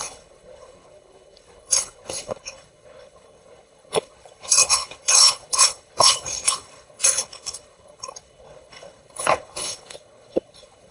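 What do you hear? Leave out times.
Chopsticks clicking and scraping against a ceramic plate while someone eats noodles, in scattered clusters of sharp clinks with quieter chewing between them.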